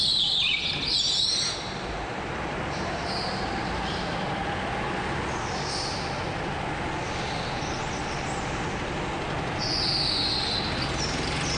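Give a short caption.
Go-kart's small petrol engine running hard from the driver's seat, its pitch rising and falling as the kart accelerates and slows through the corners. Several short high squeals from the tyres sliding on the slick floor.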